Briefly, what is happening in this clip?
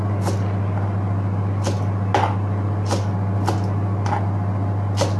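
Knife chopping cooked vermicelli on a plastic cutting board.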